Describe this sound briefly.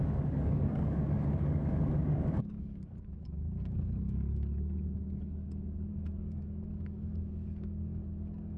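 Car engine and road noise heard from inside the cabin while driving: a steady drone with a low hum.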